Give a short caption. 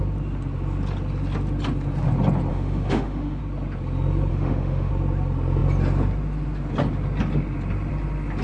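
JCB 3DX backhoe loader's diesel engine running steadily.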